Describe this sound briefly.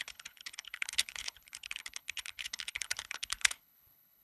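Typing on a HyperX Alloy Origins 60 mechanical keyboard with linear HyperX Red switches in an aluminum frame: a fast, continuous run of keystroke clacks with a few short pauses, with little audible rattle or pinging from the stabilizers.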